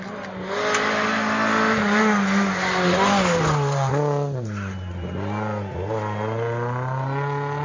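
Rally car engine at high revs, loudest about two seconds in as it goes past, with a rushing noise over it. The engine note then falls to about half its pitch, dips briefly twice, and climbs steadily again as the car accelerates away.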